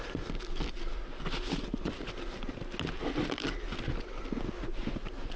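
Ptarmigan being cleaned by hand and knife: scattered sharp clicks and snaps as skin and feathers are pulled away and meat is cut free. The strongest snaps come between about two and three and a half seconds in.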